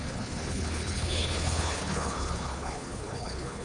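Motor scooter passing close by, its engine and tyre noise rising to a peak about one and a half seconds in and then fading, over street traffic noise and voices.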